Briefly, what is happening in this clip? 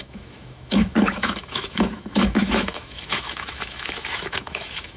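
Slime being squished and pressed by hand.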